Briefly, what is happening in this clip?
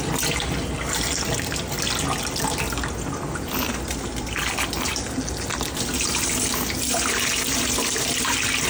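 Water spraying from a handheld sink sprayer onto a small dog being rinsed in a tub, running steadily and growing gradually louder.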